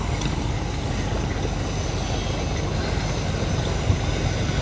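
A fishing boat's big marine diesel engine running hard, just started up after the launch, giving a steady, deep, even rumble.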